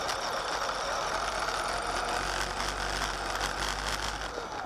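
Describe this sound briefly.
Axial Wraith RC truck's electric motor and two-speed gearbox (in high gear) whining under throttle, picked up by a camera mounted on the truck, with knocks and rattles as it runs over rough ground.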